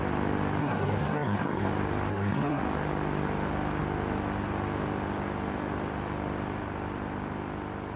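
Steady hiss with a low electrical hum from an old videotape soundtrack, slowly fading out toward the end.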